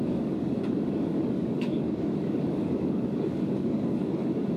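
Steady roar of an airliner's jet engines and rushing air, heard inside the passenger cabin during the climb after takeoff. A couple of faint ticks come about a second apart near the start.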